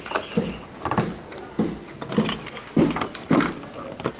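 Hard plastic toy parts of a Play-Doh Cake Making Station clicking and knocking as they are handled and fitted onto the cake base: about ten irregular taps, the loudest about three seconds in.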